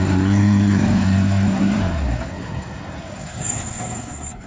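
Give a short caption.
Garbage truck's diesel engine running.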